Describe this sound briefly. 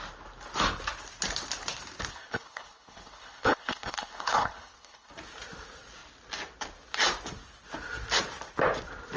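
A large kitchen knife stabbing and cutting into a canvas sneaker, with scattered knocks, scrapes and tearing; sneakers shuffle on a hard floor.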